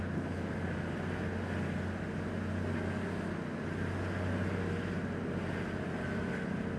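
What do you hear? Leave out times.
A motor vehicle's engine running steadily with a low hum, under road and wind noise, as heard riding in a moving vehicle.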